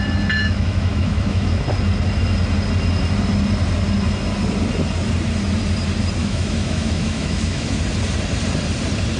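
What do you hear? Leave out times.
Norfolk Southern diesel freight locomotives rumbling steadily as they draw near and pass, growing slowly louder.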